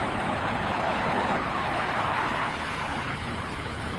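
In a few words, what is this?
traffic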